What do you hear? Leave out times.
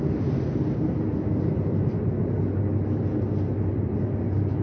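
Diesel railcar engines idling, heard from inside the carriage of a JR Shikoku limited express standing in the station: a steady low hum made of several held tones.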